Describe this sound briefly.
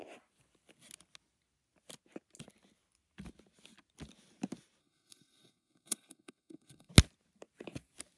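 Irregular rustles and small clicks of handling: the phone being moved about and small plastic toys being handled.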